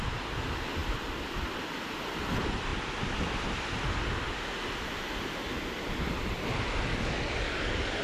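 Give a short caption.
Steady rush of water pouring over a river weir.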